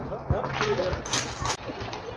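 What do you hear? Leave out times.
A basketball thudding a few times at uneven intervals on an outdoor asphalt court, with faint indistinct voices underneath.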